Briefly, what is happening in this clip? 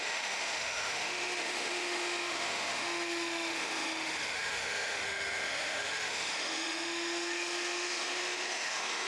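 Benchtop table saw switched on.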